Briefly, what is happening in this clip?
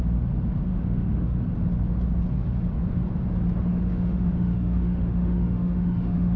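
Cabin noise of a 500 series Shinkansen running at speed.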